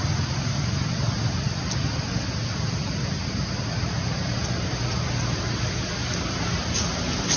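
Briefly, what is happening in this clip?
Steady low, engine-like rumble under a constant high hiss.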